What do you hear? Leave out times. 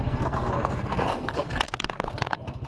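Vehicle engine and road noise heard from inside the car through a dash camera, a steady low rumble.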